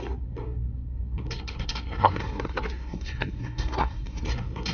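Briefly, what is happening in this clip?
Wet cement mortar being tipped and scraped out of a small plastic cup into square tube moulds: spells of wet clicking and scraping with short pauses between them, over a steady low hum.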